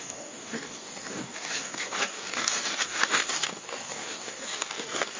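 Nylon backpack and tent bag rustling and scraping as a rolled tent is pushed into the pack's side and strapped, busiest in the middle. A steady high insect drone runs behind it.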